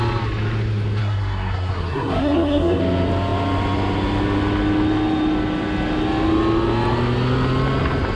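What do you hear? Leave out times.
Yamaha YXZ 1000R side-by-side's three-cylinder engine running under load on sand. The revs rise and fall repeatedly, with a few sudden drops in pitch.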